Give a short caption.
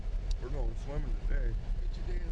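Steady low rumble of a car's engine and tyres heard inside the cabin while driving on a snow-covered road, with indistinct voices now and then.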